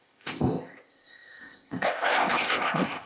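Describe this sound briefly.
Fresh coconut being scraped with a hand-held coconut scraper over a steel tray.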